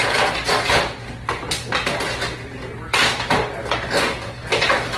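A run of about five short rustling and scraping noises, each under a second, over a steady low hum.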